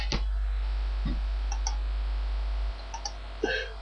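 Computer mouse clicking while points are picked in a drawing program: one sharp click about a third of a second in, then a few fainter ticks. A low steady hum runs underneath and drops in level about three seconds in.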